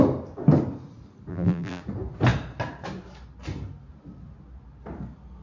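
Footsteps on a staircase: a string of irregular knocks, roughly one every half second to a second. The loudest comes at the start, and the steps thin out and stop about four and a half seconds in.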